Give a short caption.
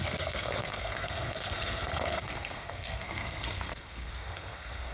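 Shewali (night-flowering jasmine) flower fritters in rice-flour batter frying in hot oil in a kadai.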